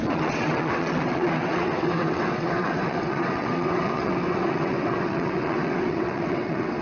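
ÖBB Class 1061 rod-drive electric shunting locomotive moving slowly close by, with steady running noise and a steady hum; the noise grows louder about half a second in.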